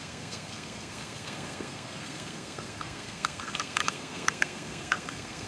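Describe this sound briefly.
Steady outdoor background hiss in wooded, leaf-covered ground.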